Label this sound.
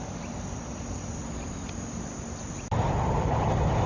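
ambience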